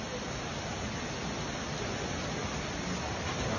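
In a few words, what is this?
storm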